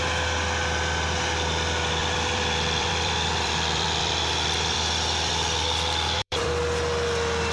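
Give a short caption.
Tractor diesel engine running hard and steady while hauling a heavily overloaded sugarcane trolley, so laboured that the front wheels lift.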